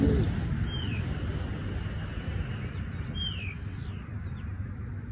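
A songbird calling: a short high note sliding downward, repeated about every two and a half seconds, with a few fainter chirps from other birds. Underneath runs a steady low rumble, with a brief louder noise just after the start.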